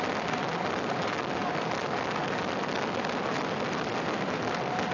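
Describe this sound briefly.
A mass discharge of rocket fireworks (voladores) bursting overhead without pause, the countless bangs merging into one dense, continuous crackle that stays loud throughout.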